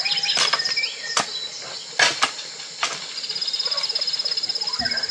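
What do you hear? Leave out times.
Steady high insect drone that stops and starts again a few times, with scattered bird chirps.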